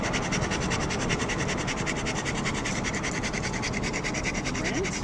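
A dog panting hard and fast right at the microphone, a quick, even rhythm of breaths with its tongue hanging out, over the steady road noise of a moving car. It is worked up after a run.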